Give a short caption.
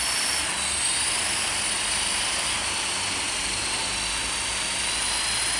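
Robbe Blue Arrow XL RC model helicopter running on the ground: a steady high electric-motor whine over the whoosh of the spinning rotor blades.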